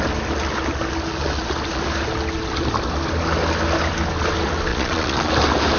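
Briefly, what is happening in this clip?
Sea waves washing and breaking against the rocks of a jetty.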